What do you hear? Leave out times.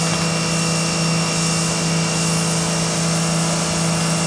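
A steady low hum with a constant pitch, like a motor or electrical equipment running, unchanging throughout.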